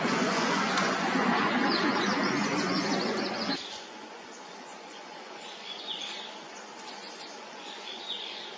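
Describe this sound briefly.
Wild birds calling in the forest: many short, high chirps over a steady rushing background.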